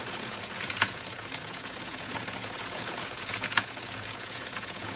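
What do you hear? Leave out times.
Addi Express circular knitting machine running continuously, its plastic needles clattering steadily as the carriage goes round.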